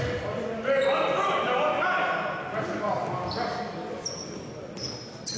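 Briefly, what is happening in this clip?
A basketball being dribbled on a hardwood gym floor during play, with voices calling and talking, echoing in a large gymnasium.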